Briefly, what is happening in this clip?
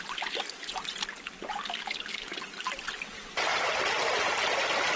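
Stream water running over rocks.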